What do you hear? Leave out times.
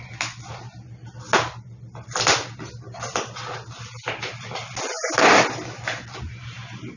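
Loud, irregular knocks and clunks of wooden bed panels and parts being handled and fitted together during furniture assembly.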